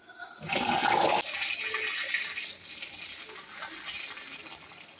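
Liquid mixture poured from a plastic measuring jug through a funnel into a plastic jug: a loud gush about a second in, then a quieter steady trickle.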